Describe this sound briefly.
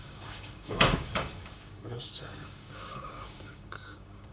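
Handling noise from a smartphone held and worked in the hand.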